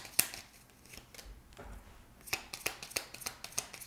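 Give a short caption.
A tarot deck being shuffled by hand.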